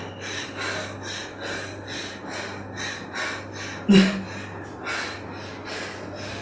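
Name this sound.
breathing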